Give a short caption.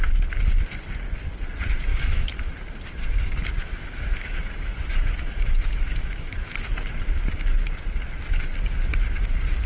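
Diamondback Recoil 29er mountain bike rattling and bumping down a rocky dirt trail, its tyres rolling over loose stones, with wind buffeting the camera microphone.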